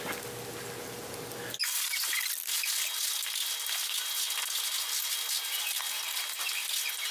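Dense light rustling and small clicks of a loaded backpack's straps and buckles being pulled and fastened by the wearer, beginning about one and a half seconds in after a low room hum.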